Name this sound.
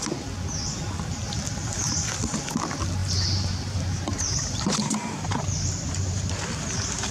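forest ambience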